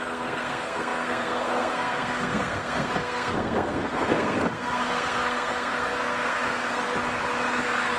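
Slovenian Railways electric multiple unit rolling through the station with a steady electric hum. A louder rushing swell comes about three to four seconds in.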